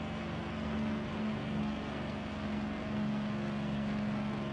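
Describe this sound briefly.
Supermarine Spitfire's V12 piston engine running steadily at high power through the takeoff roll and climb-out, a loud, unbroken drone heard from the cockpit.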